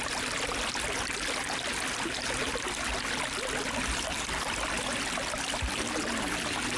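Flowing stream water: a steady, even rushing and trickling hiss.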